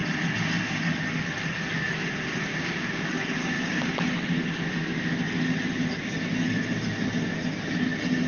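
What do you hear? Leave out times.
Ford 302 (5.0 L) V8 with an aftermarket cam, headers and Flowmaster exhaust, idling steadily. It grows gradually louder as the tailpipe comes closer.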